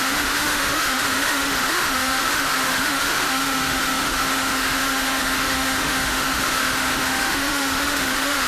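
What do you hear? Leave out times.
Radio-controlled Jersey skiff's motor running steadily at speed, heard up close from on board, with a steady hum that wavers slightly in pitch now and then, over water hissing along the hull.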